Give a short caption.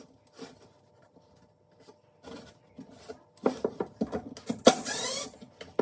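Light taps and handling of screws against plywood.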